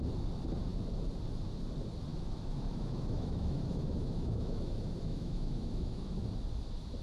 Zhongli Dist., Taoyuan City - Under the highway
Under the highway, Cicada cry, Traffic sound